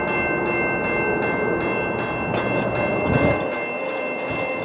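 Railway level-crossing warning bell ringing steadily at about two strikes a second, each strike renewing the same ringing tones, warning of an approaching train. A brief low thump comes about three seconds in.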